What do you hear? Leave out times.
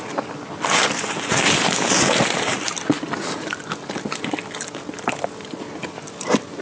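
Close-miked eating of a soft, creamy layered dessert with cookie crumbs: wet chewing and mouth sounds broken by sharp clicks at irregular intervals.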